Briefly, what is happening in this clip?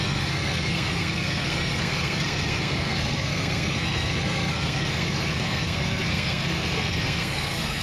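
Stationary diesel engine running steadily under power, driving the sawmill through its flywheel pulley and V-belts.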